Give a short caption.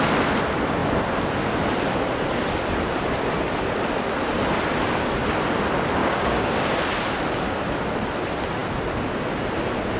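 Rough surf and wind buffeting the microphone: a steady rush of breaking waves that surges louder a few times.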